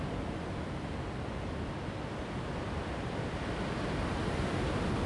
Lüdao Township, Taitung County - sound of the waves
On the coast next to the announcement, Tide and Wave, Traffic Sound
Zoom H2n MS+XY
30 October 2014, ~16:00